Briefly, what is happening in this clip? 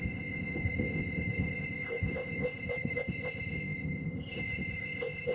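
Passenger train running with a steady low rumble and some wheel clatter.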